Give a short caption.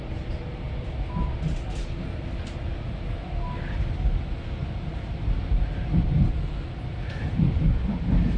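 Electric commuter train running, heard from inside the carriage.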